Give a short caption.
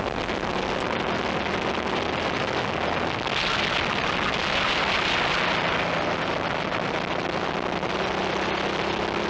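Racing kart engine recorded by an onboard camera, its pitch rising and falling with the throttle through corners and straights, under a constant rush of wind noise on the microphone.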